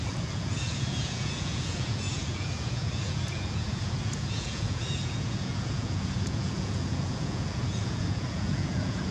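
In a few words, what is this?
outdoor ambience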